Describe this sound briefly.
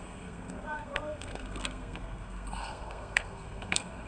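Scattered sharp clicks and taps of a Proton Savvy's metal wiper linkage being handled as a wiper link is pressed onto its pivot by hand, over a low steady hum and faint background voices.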